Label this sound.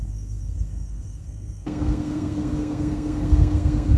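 hum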